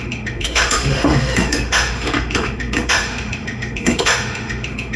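Forks and serving spoons clinking and scraping on ceramic plates and bowls, in scattered sharp clicks with short scraping swishes between them.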